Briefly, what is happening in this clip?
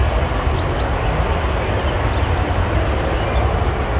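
Dassault Falcon 900EX's three turbofan engines at take-off power as the business jet climbs away just after lift-off: a steady jet rumble.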